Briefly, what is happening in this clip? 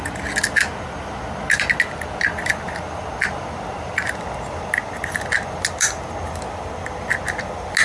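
Small metal parts of an Abu Garcia Ambassadeur 2500C baitcasting reel clicking and clinking as they are handled and set into metal parts cups, with tweezers and a screwdriver tapping against them. The clicks come irregularly, some with a brief ring, over a steady low hum.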